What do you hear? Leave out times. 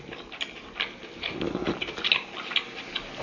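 Camera being handled and repositioned.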